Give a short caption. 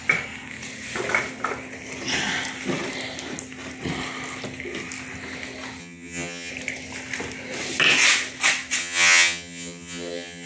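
Wet handling of a large catfish carcass on a table as it is turned over and pressed flat: soft squelching and sliding of slick fish skin and flesh.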